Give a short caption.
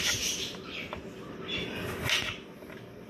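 Chef's knife cutting a cucumber into pieces over a plastic cutting board.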